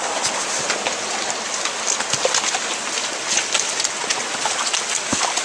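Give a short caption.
A shallow rocky creek rushing steadily.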